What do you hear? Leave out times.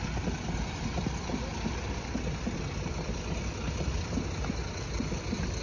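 Steady low rumble of storm wind buffeting the microphone, mixed with the running of a train on the railway below.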